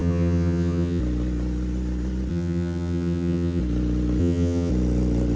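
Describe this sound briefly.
Kawasaki ZX-10R's inline-four engine idling steadily, with a gentle rise and fall in loudness.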